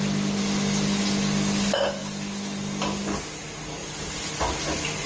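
A wooden spatula stirs vegetables in a frying pan, with one sharp knock against the pan about two seconds in and a few lighter knocks later. A steady low hum runs underneath and stops a little past halfway.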